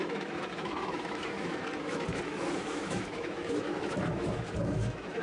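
Steady din of a large mixed colony of Double-crested and Brandt's cormorants, many birds calling at once in overlapping croaks and grunts. A few low thuds stand out between about two and five seconds in.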